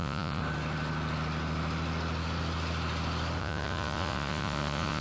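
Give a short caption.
Freight train of open wagons rolling past with a steady rumble.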